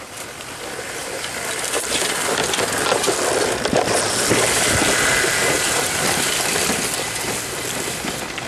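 Homemade electric rail speeder rolling along rough, disused track, its wheels and frame rattling and knocking over the bumps and rail joints. The noise grows as the cart comes up and passes about halfway through, then fades as it rolls away.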